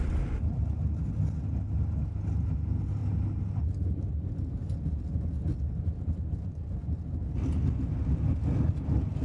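Steady low rumble of a 1996 Ford F350's 7.3 L Powerstroke turbo-diesel V8 and its tyres on a snow-packed road, heard from inside the cab while cruising.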